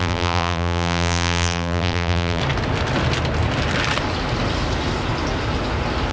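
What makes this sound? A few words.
wok cooking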